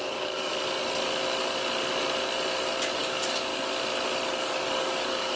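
Appion G5 Twin refrigerant recovery machine running steadily mid-recovery, its compressor and cooling fan making an even mechanical hum with a constant whine. A couple of faint clicks about halfway through.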